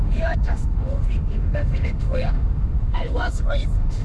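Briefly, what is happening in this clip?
Inside a moving car on a dirt road: a steady low rumble of engine and tyres.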